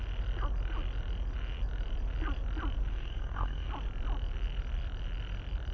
Dazhuwei, Tamsui Dist., New Taipei City - Frog chirping
Frog calls, Beside the river, traffic sound
Sony PCM D50